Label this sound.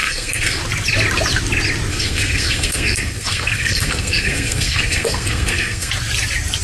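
bird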